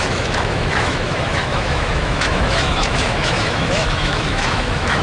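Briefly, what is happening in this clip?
Ballpark crowd ambience: a steady murmur of many spectators' voices, with scattered short, sharp sounds through it.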